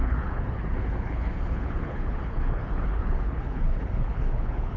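Steady city background noise: a continuous low rumble with a hiss above it and no distinct events, the kind of traffic-like din heard walking through a busy urban area.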